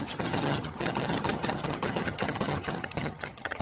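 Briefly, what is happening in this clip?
Billiard balls and small wooden balls clacking together and against the metal bars and wooden rails of a marble run as they roll down, a dense rapid clatter that grows louder and softer in stretches.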